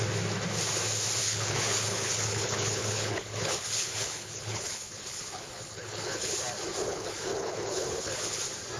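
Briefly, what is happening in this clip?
Wind buffeting the microphone over the rush of choppy water, with the steady low hum of a motorboat engine underneath.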